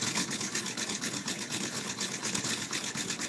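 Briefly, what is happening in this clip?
Twin-cylinder drink-can Stirling engine running, its wire crankshaft and wire connecting rods rattling in a fast, steady clatter.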